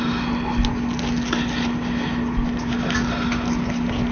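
A kitchen knife cutting around a soft, ripe red custard apple: faint scraping and small crackles as the blade works through the skin, over a steady low hum.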